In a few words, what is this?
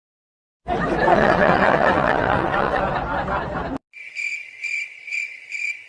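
train horn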